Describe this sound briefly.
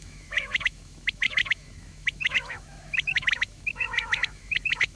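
Quail calling.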